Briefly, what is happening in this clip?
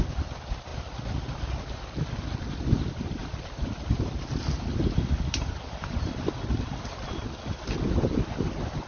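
Water sloshing and splashing around a person wading and pulling sticks out of a beaver dam, with a low wind rumble on the microphone.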